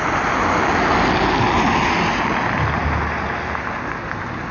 Sound effects > Vehicles
car sunny 04
A recording of a car passing by on Insinöörinkatu 41 in the Hervanta area of Tampere. It was collected on November 12th in the afternoon using iPhone 11. The weather was sunny and the ground was dry. The sound includes the car engine and the noise from the tires on the dry road.
vehicle, engine, car